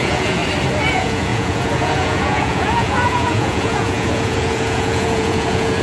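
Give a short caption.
Fairground din: a steady mechanical rumble with a constant hum, with many voices mixed through it.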